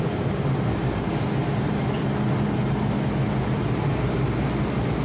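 Steady low hum and rumble of an MTR M-Train and its underground station platform, with no distinct events.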